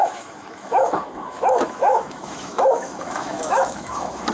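Captured feral dogs barking from the animal control truck's dog boxes: about eight short barks at uneven intervals of half a second to a second.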